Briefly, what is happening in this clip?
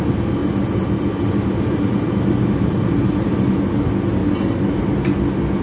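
Outdoor unit of a 3/4 PK Panasonic split air conditioner running steadily, a compressor and fan hum, while it is being charged with refrigerant because it is low on freon.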